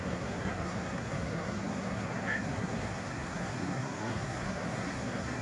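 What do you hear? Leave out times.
High-speed ferry berthing: a steady rumble of its engines mixed with the rush of its propeller wash churning the water against the quay, with wind on the microphone.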